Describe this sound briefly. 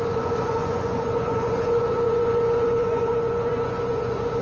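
Tractor-driven wheat thresher running steadily: a loud mechanical drone with a steady whine over it.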